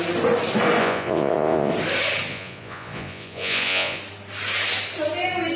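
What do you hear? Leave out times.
Wooden table and chair being shifted across the floor.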